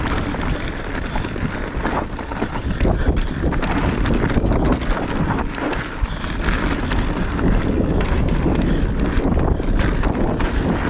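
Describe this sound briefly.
Mountain bike riding fast down a dirt trail: tyres rolling over dirt and rocks and the bike rattling with many small knocks over the bumps, under a steady rush of wind on the microphone.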